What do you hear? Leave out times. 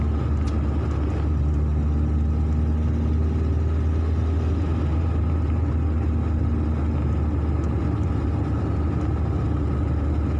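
Steady in-cabin drive noise from a Mercedes-Benz car cruising on a wet road: a low engine and road drone with tyre hiss.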